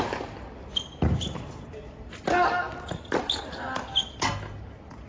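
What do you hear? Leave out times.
Tennis ball being struck and bouncing on a court: about nine sharp, irregularly spaced knocks, with brief voices between them.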